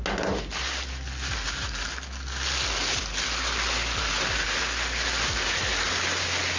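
White packing paper crinkling and rustling as it is pulled and crumpled by hand while a parcel is unwrapped, growing denser from about three seconds in.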